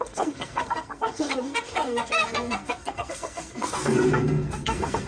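Chickens clucking and squawking in a run of short calls, with a louder, rougher burst of sound about three and a half seconds in.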